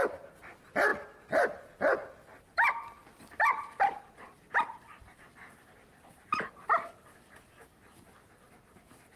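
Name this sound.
dog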